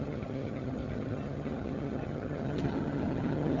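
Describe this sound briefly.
Road noise heard inside a moving car's cabin.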